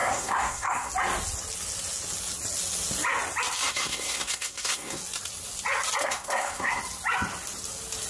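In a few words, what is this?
hose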